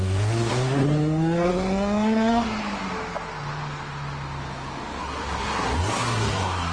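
Honda S2000's four-cylinder engine pulling away, its pitch rising steadily for about three seconds, then falling back and running at lower revs, with a brief dip near the end.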